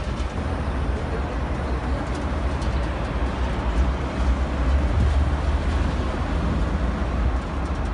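Steady low rumble of the Zocotren, a tourist road train on rubber tyres, running along the road, heard from on board.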